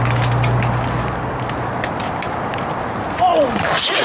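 Young men's wordless voices whooping and laughing, with one cry falling in pitch near the end, over scattered ticks and a steady low hum in the first half.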